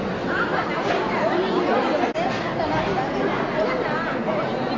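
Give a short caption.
Crowd of devotees talking and calling out at once: a steady babble of many overlapping voices.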